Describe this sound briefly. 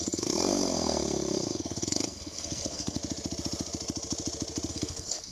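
Quad (ATV) engine revving as the quad pulls away.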